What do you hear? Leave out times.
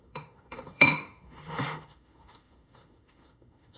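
Metal fork clinking and scraping on a ceramic plate as the last of the rice is scraped up.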